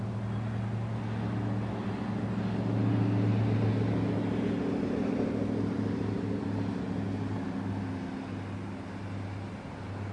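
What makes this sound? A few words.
engine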